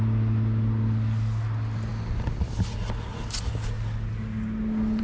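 IHC tractor engine running at a steady speed, with a couple of short clicks near the middle.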